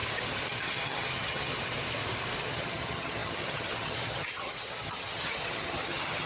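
Pork pieces frying in masala in a metal kadhai, a steady sizzling hiss, with a few sharp clicks of a spatula against the pan as they are stirred.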